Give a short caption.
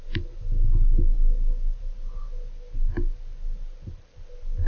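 Computer mouse clicking at irregular intervals, about a dozen sharp clicks, as an image is resized and dragged on screen. A low steady hum runs underneath.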